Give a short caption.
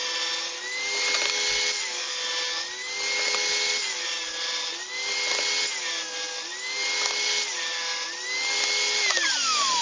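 Table saw running and ripping plywood strips.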